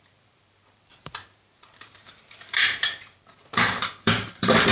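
Hard plastic clicking and rattling as an action camera is unlatched and taken out of its clear waterproof housing: a few small clicks, then three louder rustling, scraping bursts in the last two seconds that stop abruptly.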